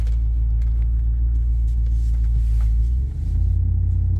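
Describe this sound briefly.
Cammed 6.4-litre HEMI V8 of a Ram 2500, with an FRP Hellfire 2.0 camshaft and a Karnage muffler, heard from inside the cab.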